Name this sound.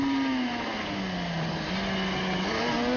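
ATV engine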